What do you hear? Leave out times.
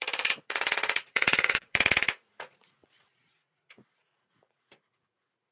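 Hand work at a woodworking bench during a glue-up: small clicks and knocks of bar clamps, boards and loose screws being handled and set.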